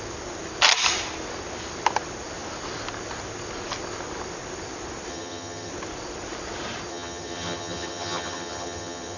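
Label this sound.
shotgun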